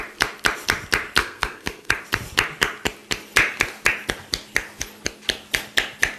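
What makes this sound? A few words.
massage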